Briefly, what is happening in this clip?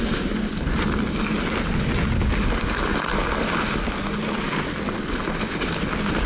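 Mountain bike rolling down a dirt trail: tyre noise over dirt with the chain and frame rattling and sharp knocks over bumps.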